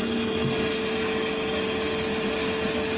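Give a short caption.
Freshly charged green coffee beans tumbling in the rotating drum of a Santoker R6 6 kg roaster.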